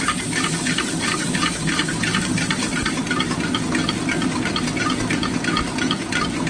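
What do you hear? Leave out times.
Chopped onion, ginger, garlic and green chilli sizzling in hot oil in a steel wok, stirred with a metal ladle that scrapes and clinks against the wok over and over. A steady low hum runs underneath.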